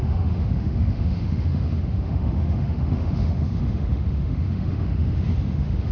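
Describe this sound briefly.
Freight train wagons rolling past on the rails, a steady, loud running noise of steel wheels on track.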